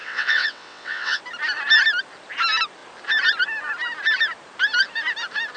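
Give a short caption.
Greater white-fronted geese calling in quick, overlapping honks.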